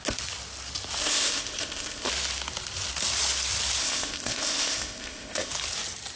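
A hand hoe chopping into soil, a sharp strike roughly once a second, six or seven in all, with dry sugarcane leaves crackling and rustling in between.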